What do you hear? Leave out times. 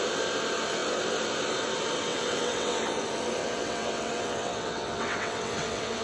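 Electric heat gun running steadily, its fan blowing hot air onto ABS motorcycle plastic to heat the weld seams. The level shifts slightly a few times as the gun is moved.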